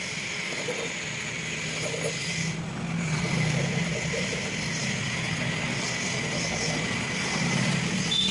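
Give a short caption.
Hand tools and metal parts of a water pump motor being handled and clinking on a wooden workbench during reassembly.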